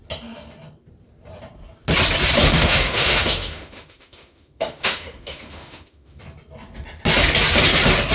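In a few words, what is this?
punching bag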